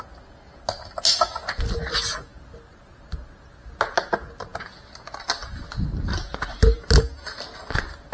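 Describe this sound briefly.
Handling noise from a small FPV drone as it is picked up, moved and set down: irregular clicks, knocks and rustling close to its camera's microphone.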